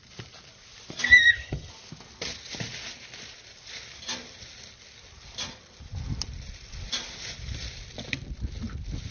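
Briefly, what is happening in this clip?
A cloth wiping and rubbing over a door's glass and metal panels, with three short, sharp, high squeaks.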